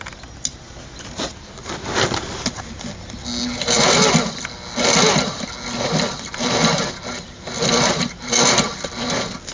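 Sewing machine stitching slowly in short bursts, sewing fabric binding through a binder attachment onto thick woven vinyl floor covering. The stitching starts about one and a half seconds in, after a single click.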